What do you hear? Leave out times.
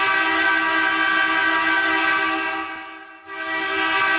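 Bakersfield Condors goal horn.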